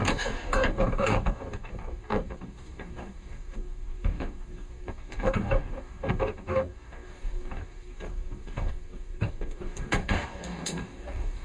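Channel-lock pliers clicking and scraping on a brass water hammer arrestor fitting as it is tightened onto the washing machine's hot water valve. The clicks come in three clusters, near the start, about halfway and near the end, with single ticks between them, over a low steady hum.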